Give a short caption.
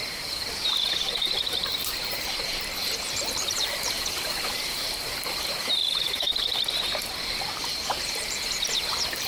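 Jungle pond ambience.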